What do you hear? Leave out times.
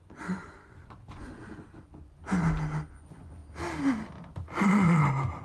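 A man gasping and breathing hard in acted anguish, with short whimpering groans that fall in pitch.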